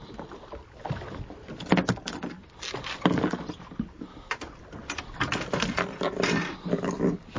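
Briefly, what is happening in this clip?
Boat-deck noise.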